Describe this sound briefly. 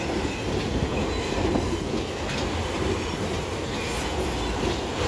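Autorack freight cars of a BNSF train rolling past: a steady rumble of steel wheels on the rails, with scattered sharp clicks from the wheels crossing rail joints.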